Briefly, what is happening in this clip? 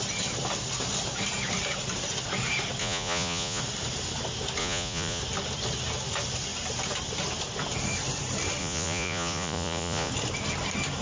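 Automated motor assembly machines running: a steady hiss with frequent sharp clicks and clacks from the moving parts.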